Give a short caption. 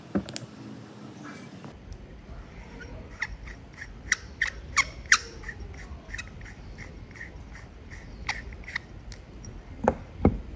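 Small parts of a telescope eyepiece clicking and tapping as they are handled and screwed together.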